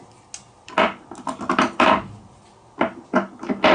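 A Tamiya DT-02 RC car chassis being handled, its hard parts giving a series of irregular sharp clicks and knocks, about ten in all.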